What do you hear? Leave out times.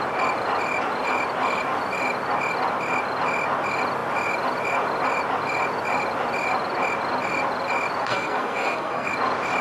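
Crickets chirping in a steady chorus of pulsing high notes.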